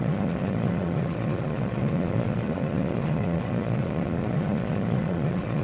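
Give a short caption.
Steady drone of a Dr12 diesel locomotive's engine and running gear, heard from inside the driver's cab as it runs along the track.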